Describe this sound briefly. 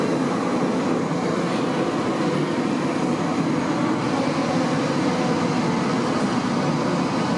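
Munich U-Bahn train coming in from the tunnel and running along the station platform: a steady, loud rumble of wheels on rails.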